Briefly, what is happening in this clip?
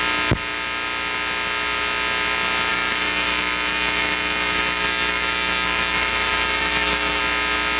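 Steady electrical mains hum with a buzz of many overtones from the sound system, while a clip-on microphone is being fitted.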